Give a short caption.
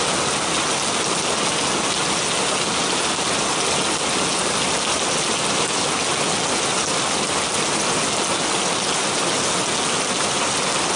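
A steady, even hiss of noise with faint scattered ticks through it, unchanging in level throughout.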